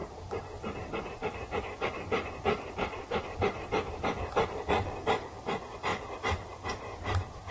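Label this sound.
dog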